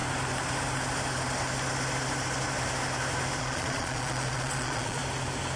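An engine running steadily at idle: a constant low hum under an even hiss. The hiss eases slightly about four and a half seconds in.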